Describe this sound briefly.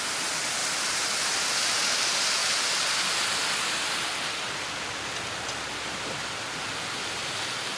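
Small waterfall and stream rushing and splashing over rocks.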